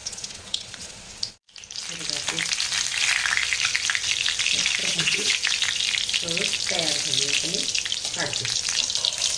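Green chilli bhaji deep-frying in hot oil in a kadhai: a dense, steady sizzle and crackle. It breaks off briefly about one and a half seconds in and comes back much louder.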